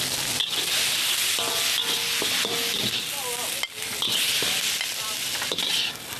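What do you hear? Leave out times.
Fried noodles sizzling in a charcoal-fired wok while a metal spatula stirs and tosses them, scraping and clacking against the pan in quick irregular strokes.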